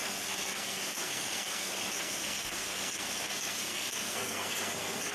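Sheet-folding machine running, a steady mechanical clatter with a light tick about twice a second.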